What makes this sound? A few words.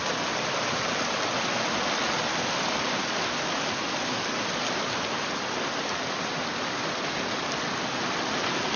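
stream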